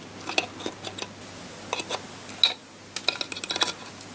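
Side cutters snipping and prying at the thin metal screw cap of a filament LED lamp, peeling it open: faint scattered metal clicks and scrapes, with one sharp click a little over halfway through and a quick run of small clicks after it.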